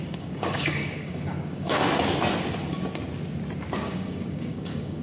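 Badminton rally: rackets striking the shuttlecock with sharp cracks every second or so, the loudest about two seconds in, each echoing briefly in the hall. A steady low hum runs underneath.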